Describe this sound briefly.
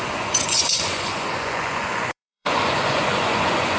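Metal tools and drum-brake parts clinking and rattling during hand work on the brake.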